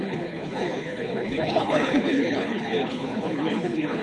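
Many voices of spectators and players talking over one another at once, a steady babble of chatter with no single voice standing out.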